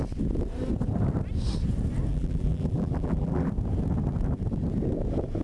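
Wind buffeting the camera microphone: a loud, uneven low rumble that rises and falls throughout.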